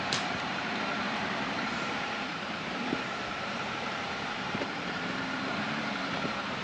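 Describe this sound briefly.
Jeep Gladiator Rubicon driving off-road: steady engine and tyre noise with a few sharp clicks and knocks.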